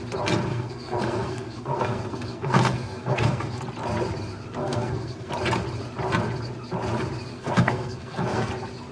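GE top-load washing machine agitating a load in water: the agitator swishes back and forth, each stroke a surge of sloshing water about every three-quarters of a second, over the motor's steady hum.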